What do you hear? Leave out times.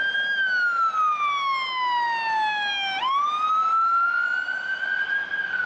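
Semi-trucks and other vehicles passing on a highway, a steady rumble of engines and tyres.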